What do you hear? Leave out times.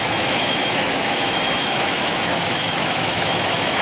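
Toilet tissue and kitchen towel production line running: a steady, dense mechanical clatter and rattle of conveyors and converting machinery.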